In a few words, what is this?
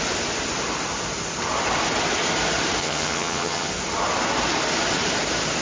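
rowing machine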